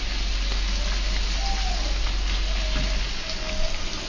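Chopped onion, tomato and green capsicum sizzling in butter in a small frying pan on a gas flame: a steady frying hiss.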